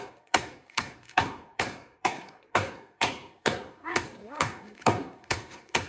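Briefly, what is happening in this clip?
A butter knife repeatedly strikes a hard plastic slime container sealed in a bag, on a tarp-covered table, to break it into small pieces.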